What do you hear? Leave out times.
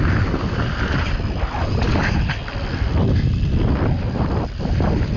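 Wind rushing over the camera microphone of a mountain bike riding fast down a dirt trail, with rolling tyre noise on dirt and gravel. Scattered knocks and rattles come from the bike over bumps.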